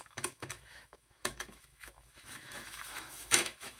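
Plastic desk calculator keys being tapped in a quick series of light clicks as a running total is entered. Paper banknotes rustle crisply about three and a half seconds in as a stack of bills is handled.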